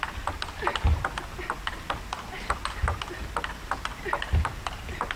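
Table tennis rally: the ball clicks crisply back and forth between rackets and table, about three to four ticks a second, heard through the match broadcast.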